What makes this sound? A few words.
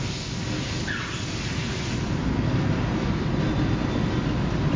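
shop noise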